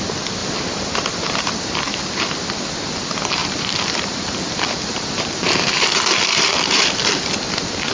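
Thin clear plastic packaging bag crinkling as it is handled, with scattered light crackles and a louder stretch of crinkling about five and a half to six and a half seconds in.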